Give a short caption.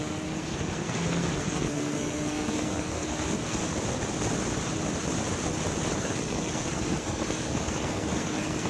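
A motor vehicle's engine running under way, its tone shifting in pitch a few times, over a steady rush of wind and road or water noise from the motion.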